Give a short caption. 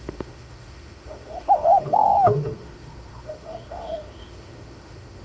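Spotted dove cooing in short phrases.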